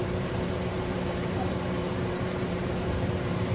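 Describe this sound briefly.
A steady mechanical hum with a constant tone over an even hiss, unchanging throughout.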